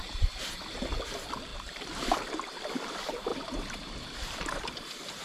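A steady wash of sea water and wind with scattered small clicks and ticks, while a hooked squid is reeled in on a spinning rod and reel.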